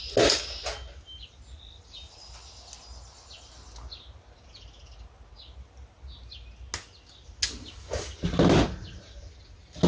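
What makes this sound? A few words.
tool handling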